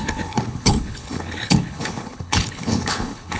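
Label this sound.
pickaxe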